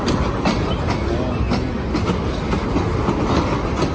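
A freight train of tank cars rolling past: a steady low rumble with the wheels clicking over rail joints several times a second.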